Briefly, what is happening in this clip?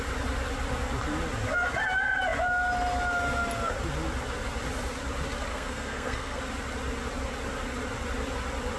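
Swarm of Korean native honeybees (Asian honeybees) buzzing steadily as they crowd into the hive entrance.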